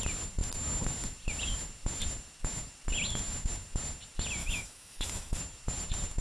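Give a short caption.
Gusty wind buffeting the microphone, with sharp crackles and pops from a small twig campfire.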